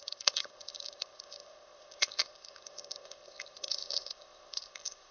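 Handling noise of a homemade diving mask's rubber inner-tube lining and plastic parts: short rubbing, squeaky scrapes and a few sharp clicks, the loudest click about one and a half seconds in, over a faint steady hum.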